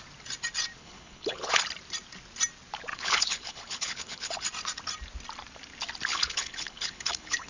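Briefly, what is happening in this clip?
Large knife scraping the skin of a raw duck piece in runs of quick repeated strokes with short pauses, along with rubbing and light splashing as the meat is washed in pond water.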